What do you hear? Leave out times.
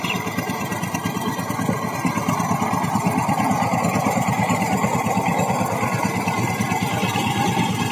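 Two-wheel walk-behind power tiller's single-cylinder diesel engine running steadily under load as its cage wheels work a flooded rice paddy.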